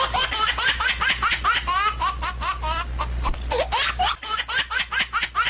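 High-pitched laughter: a long, fast run of short laughs, several a second, that keeps going throughout.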